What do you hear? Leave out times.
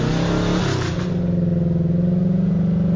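Side-by-side UTV engine running under changing throttle on a rough off-road trail, its pitch rising and falling over and over.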